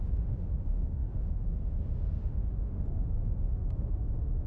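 Loud, steady deep rumble.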